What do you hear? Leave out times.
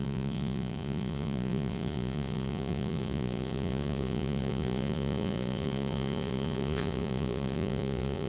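Inside a VMZ-5298.01 trolleybus under way at steady speed: the electric traction drive's steady hum over tyre and road noise, with a few brief rattles.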